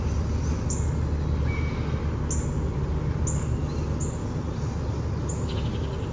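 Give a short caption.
Pine-forest ambience.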